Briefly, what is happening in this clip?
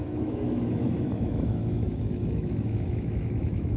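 Several cars' engines running and pulling away, with a low wind rumble on the microphone.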